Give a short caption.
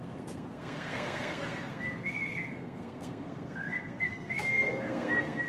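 A person whistling a tune in three phrases with short pauses between them, over a steady background hum and a few light knocks.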